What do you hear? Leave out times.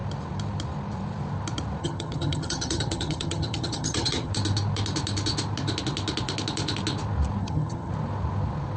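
Metal palette knife mixing and spreading thick acrylic paint on a board.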